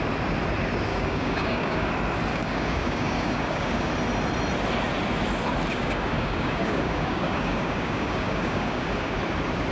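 Steady, even roar of outdoor background noise, like road traffic, holding the same level throughout with no rise or fall.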